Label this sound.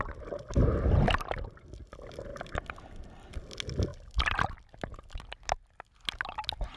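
underwater water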